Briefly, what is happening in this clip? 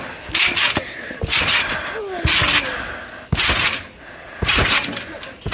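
Trampoline bouncing.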